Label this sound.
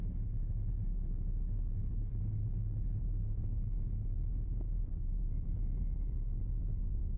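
truck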